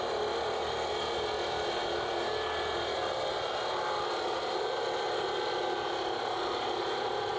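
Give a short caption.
Electric concrete saw cutting through old, thick concrete on a wet slab: a steady, loud grinding of motor and blade.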